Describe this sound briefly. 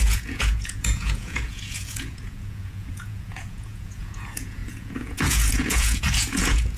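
Close-miked chewing of frosted corn flakes in milk.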